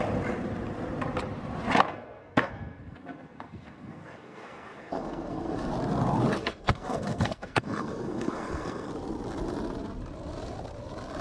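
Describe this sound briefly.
Skateboard wheels rolling on concrete, with several sharp clacks of the board popping and landing during tricks.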